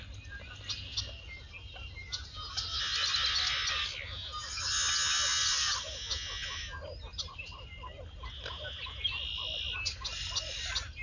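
Marsh dawn chorus: many birds calling and singing over one another, with two louder stretches of dense, high chattering about two and four seconds in.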